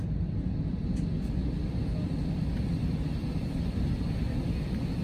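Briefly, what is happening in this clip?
Steady low rumble inside an Airbus A320 cabin, the hum of the airliner's ventilation and systems before takeoff.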